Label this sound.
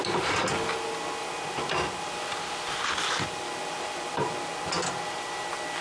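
handling noise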